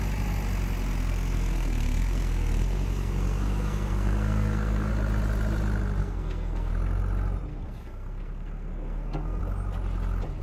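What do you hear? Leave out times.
Tata LPK 3118 tipper truck's diesel engine labouring under load as the truck climbs a dusty road, its pitch shifting up and down.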